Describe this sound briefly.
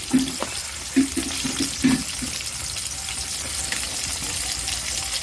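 Pieces of silver carp frying in hot oil in a karahi, a steady sizzle throughout.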